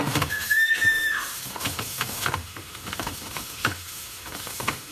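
Raw oysters being washed under a running tap in a plastic bowl: the shells knock and scrape against each other in many short clacks over the splashing water. There is a brief high squeak about a second in.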